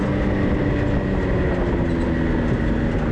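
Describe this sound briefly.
Off-road 4x4's engine running while driving, over a heavy wash of road and wind noise.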